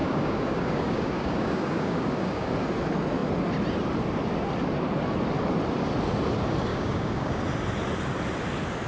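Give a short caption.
Ocean surf breaking on a sandy beach, with wind on the microphone.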